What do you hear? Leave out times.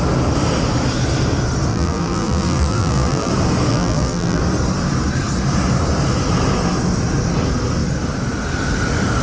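GrillBlazer GrillGun propane torch running at a loud, steady roar as its flame is swept over the soil of a raised bed.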